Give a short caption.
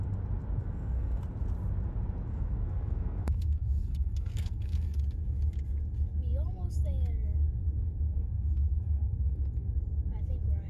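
Steady low rumble of a car driving on the road, heard from inside the cabin.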